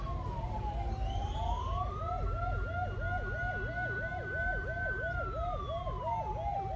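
Two police sirens sounding at once: one slow wail that glides down, back up, holds, then falls and rises again, and a fast yelp at about three cycles a second, over the low rumble of vehicle engines.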